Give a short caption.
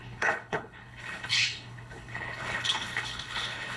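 Kitchen handling sounds: a measuring cup clinking and knocking as dry bird-food cereal mix is scooped out of its bag.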